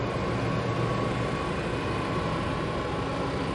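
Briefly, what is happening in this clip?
A motor yacht running on plane at cruising speed: a steady engine drone with water rushing along the hull.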